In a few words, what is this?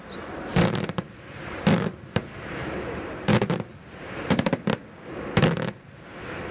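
fireworks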